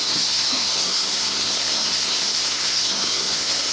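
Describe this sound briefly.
Steady loud hissing machinery noise from a mop head sewing machine workshop.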